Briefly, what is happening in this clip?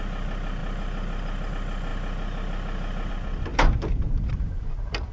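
A vehicle engine idling steadily.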